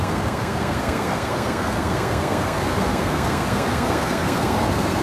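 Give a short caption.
Steady rushing of a fast-flowing stream.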